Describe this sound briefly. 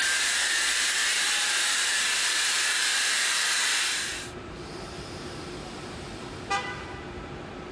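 A BMW X4 running on a roller test stand: a steady rushing hiss of tyres and rollers with a faint high whine slowly rising in pitch.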